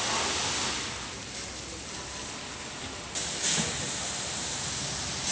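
High-pressure water jets of an automatic car wash spraying a car, a steady hiss. It drops back about half a second in and returns suddenly and louder about three seconds in, with short bright spurts.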